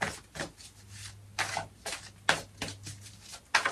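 Tarot cards being handled and shuffled in the hands: a few faint, irregularly spaced soft clicks and flicks, over a faint steady low hum.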